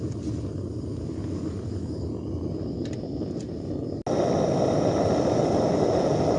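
Gas burner in a Trangia stove running with a steady rushing sound, with a couple of light metal clinks as a pan is set on it. About three and a half seconds in, a louder, fuller bubbling rush takes over: water at a rolling boil in the pan over the burner.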